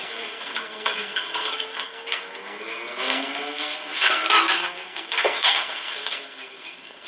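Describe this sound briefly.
Metal hand tools clinking and clattering against a steel plate: a string of knocks, each with a short metallic ring.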